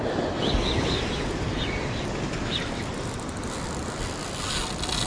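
Wind buffeting the microphone over the wash of surf, with a few faint high chirps.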